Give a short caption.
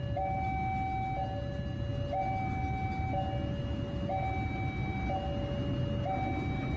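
Railway level-crossing warning alarm sounding a two-tone hi-lo signal.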